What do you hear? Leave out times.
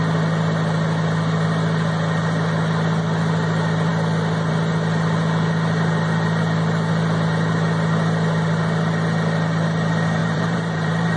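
Multi-row orchard air-blast sprayer running steadily while spraying: a constant engine drone with a strong low hum under a broad rush of air from its fans.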